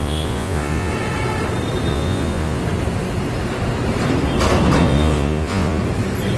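ALCO WDM3A diesel-electric locomotive's 16-cylinder 251 engine running, a steady low rumble as the light engine moves slowly away. A few sharp clatters come about four to five seconds in.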